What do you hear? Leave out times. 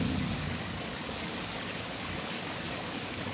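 Thunderstorm: steady rain with thunder rumbling several times.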